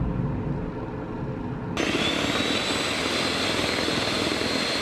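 Electric hand mixer whipping cream in a bowl, starting suddenly about one and a half seconds in and running steadily with a high motor whine.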